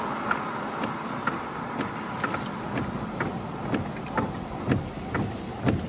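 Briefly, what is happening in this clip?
Car driving at road speed, its tyres thumping over evenly spaced joints or patches in the pavement.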